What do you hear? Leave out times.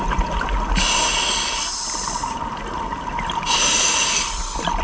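Scuba regulator breathing heard underwater.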